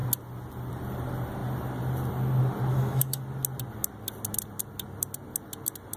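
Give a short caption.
Small 12-volt relay clicking as the truck's chassis computer parking-light output switches it.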